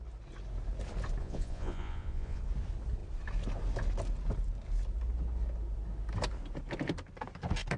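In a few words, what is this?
car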